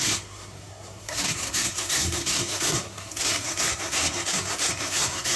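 Onion being grated on a metal box grater: quick rasping strokes, about four a second, with a short pause about half a second in.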